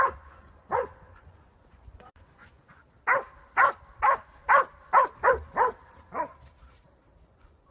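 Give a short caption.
Catahoula leopard dog bay-barking at wild boar.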